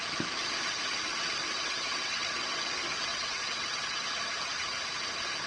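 Spool of a 3D-printed plastic side-cast fishing reel spinning freely on its axle, a steady whir, with one short tick just under half a second in.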